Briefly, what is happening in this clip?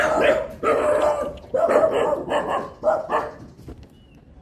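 A dog barking repeatedly.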